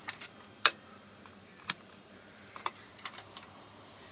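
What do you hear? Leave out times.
Scattered sharp clicks and taps from multimeter test probes and tools being handled against a circuit board's connector, about six in all.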